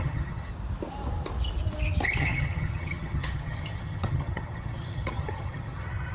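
Tennis rally: rackets striking the ball back and forth, a sharp pock about every second, the loudest about two seconds in and again two seconds later. A steady low rumble of wind on the microphone runs underneath.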